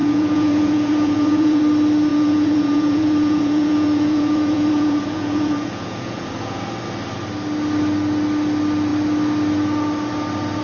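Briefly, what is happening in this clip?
Doosan VCF 850LSR machining centre's spindle running and milling: a loud, steady whine.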